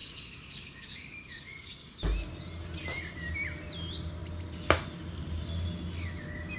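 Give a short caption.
A spatula stirring and scraping a thick, creamy chicken filling as it cooks in a non-stick frying pan, with a few knocks against the pan.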